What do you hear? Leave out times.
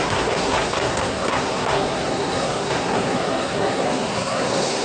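Miele S6 canister vacuum cleaner running steadily with a constant motor tone while its floor head is pushed over carpet, sucking up strips of shredded paper. Bursts of hiss and, a little past half-way, a quick flurry of rattling clicks as the paper shreds are pulled up the wand and hose.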